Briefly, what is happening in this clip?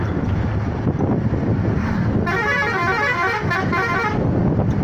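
Steady road and wind noise from a moving road vehicle.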